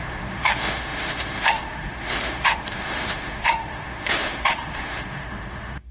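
A clock ticking, one sharp tick about every second, with an extra click between two of the ticks near the end. Under the ticks is a steady hiss that cuts off suddenly near the end.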